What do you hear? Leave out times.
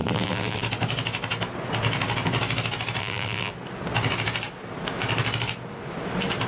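Wood chisel scraping along the edge of a plywood block held in a bench vise, making rapid rattling ticks.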